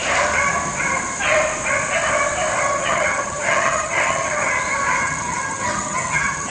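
Beagles baying on a rabbit's track: several hounds giving voice in repeated, overlapping bawls, over a steady high hiss.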